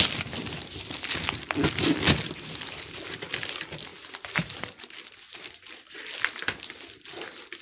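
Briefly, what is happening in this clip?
Plastic courier mailer bag being torn open and crumpled by hand.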